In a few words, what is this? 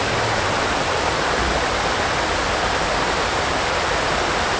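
stream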